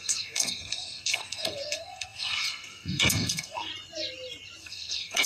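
An adjustable wrench working a bolt on a tractor's steel front-end fittings: scattered sharp metal clicks and clinks, the loudest a heavier knock about three seconds in.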